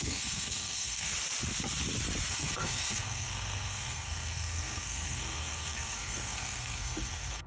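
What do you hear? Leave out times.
Ground beef and sliced onions sizzling loudly on a hot flat-top griddle as smash burgers are pressed flat.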